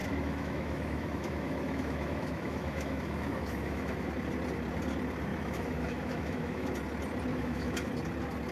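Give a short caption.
Zetor 7211 tractor's four-cylinder diesel engine running steadily while the tractor drives along, heard from inside the cab.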